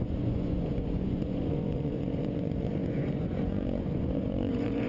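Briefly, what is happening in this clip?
Motocross dirt bike engine heard from on board, loud and revving up and down over and over as the rider accelerates, shifts and backs off around the track.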